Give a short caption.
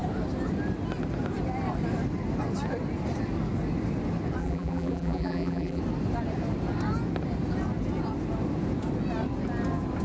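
Steady engine and airflow noise inside the cabin of an easyJet Airbus A320-family airliner on final approach and landing, with passengers chattering indistinctly over it.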